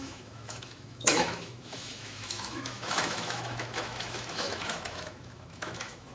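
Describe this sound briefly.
A person's drawn-out hum.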